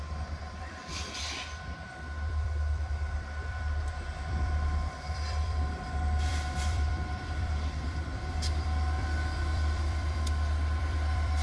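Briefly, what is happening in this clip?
Freight train climbing a grade on an elevated steel bridge approach, led by EMD SD60I diesel locomotives with 16-cylinder 710 two-stroke engines working under load: a loud, deep, continuous rumble of engines and rolling cars. Steady high-pitched tones run over it, and a few sharp clicks are heard.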